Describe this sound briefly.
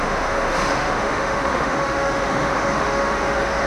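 Steady running noise of a Moskva-2020 metro train standing at the platform with its doors open, with a steady humming tone from its onboard equipment over the station's general rumble.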